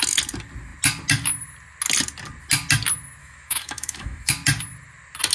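Ratcheting torque wrench tightening lug nuts: short bursts of ratchet clicks, roughly once a second, as the handle is worked back and forth.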